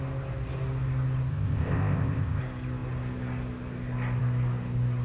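Steady low hum, with the soft hiss of a pot of small potatoes simmering in water.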